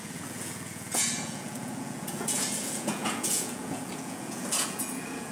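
Metal spatula clinking and scraping on a flat griddle while kulchas cook, with a few sharp knocks spread through, over a steady low hum.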